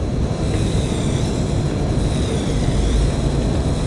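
Electric endodontic motor's contra-angle handpiece turning a 25/06 rotary file in the canal of a practice block: a quiet, steady high whine over a hiss.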